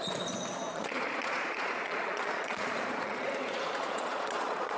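Table tennis rally: the celluloid ball clicks sharply and irregularly off the bats and table, with a brief high squeak of sneakers on the wooden gym floor near the start. A steady rushing noise from the hall sets in about a second in.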